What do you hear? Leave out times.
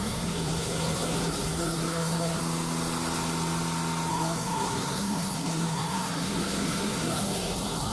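Ranger MN-F2000 diesel vacuum street sweeper running while sweeping.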